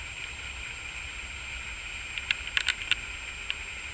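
Steady outdoor background hiss and low rumble, with a quick cluster of sharp clicks a little past halfway and one more click near the end.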